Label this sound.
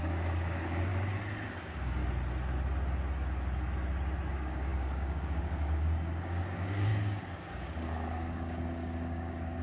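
tractor engine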